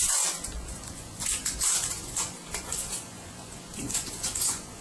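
A foil 2013-14 SPx hockey card pack wrapper is opened and crinkled by hand in short crackling bursts. The loudest bursts come at the start and about two seconds in, with softer crinkles around four to five seconds.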